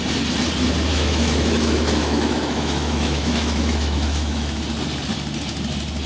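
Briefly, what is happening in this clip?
Passenger train coaches rolling past on the track, their wheels clattering over the rail joints.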